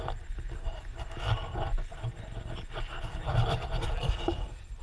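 Mountain bike rolling along a dirt trail: tyres scraping over dirt and small stones, with scattered clicks and rattles from the bike, under a steady low rumble.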